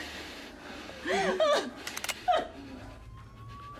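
A woman sobbing and whimpering in distress, in short broken cries about one and a half seconds in and again a second later. A faint thin tone rises slowly underneath near the end.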